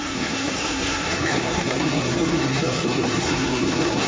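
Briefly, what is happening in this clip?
Vibrating table running, its motor with eccentric weights shaking the steel platform and the plastic cylinder mold to compact a layer of fresh concrete.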